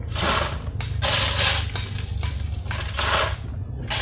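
A steel shovel scraping into a pile of crushed gravel, the stones clattering off the blade, in about four strokes roughly a second apart.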